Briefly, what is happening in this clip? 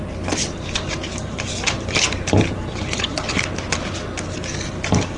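Hands opening a trading-card pack and handling the cards: a few soft, scattered rustles and taps.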